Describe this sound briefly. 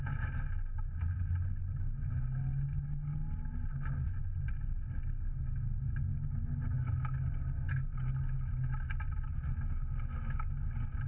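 Subaru Impreza's 1.8-litre naturally aspirated flat-four engine, heard from inside the cabin, driven hard on a dirt stage; its pitch climbs and drops with throttle and gear changes. Scattered sharp clicks run through it.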